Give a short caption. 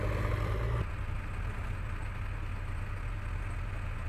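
JCB 3DX backhoe loader's diesel engine running under load, revving up and settling back several times as the loader bucket is raised and worked, with a tractor's diesel engine running as well.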